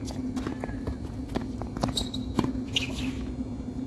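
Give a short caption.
Scattered light knocks of a tennis ball bouncing on a hard court, with shoe sounds, over a steady low hum.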